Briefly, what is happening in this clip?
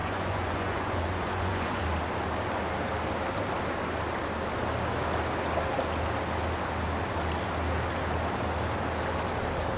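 Steady low drone of a distant lake freighter's engines, over an even hiss of river water and wind.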